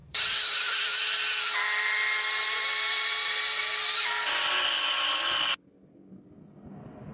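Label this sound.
blender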